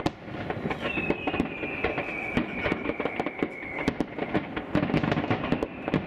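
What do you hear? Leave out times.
Aerial fireworks display: a dense run of bangs and crackling from bursting shells.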